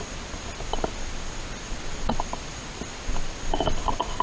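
Hand tools clicking and knocking against metal parts in a car's engine bay during disassembly: scattered clicks, one louder knock about two seconds in, and a quick run of clicks near the end.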